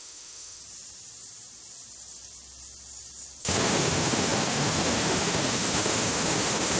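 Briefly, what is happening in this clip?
Pressure cooker whistling.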